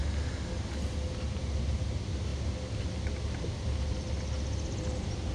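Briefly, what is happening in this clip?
Steady low rumble with a faint steady hum over it, typical of wind buffeting the microphone out on open water.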